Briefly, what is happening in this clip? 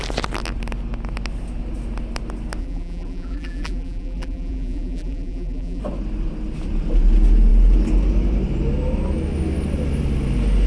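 Cabin noise of a MAZ-203 city bus.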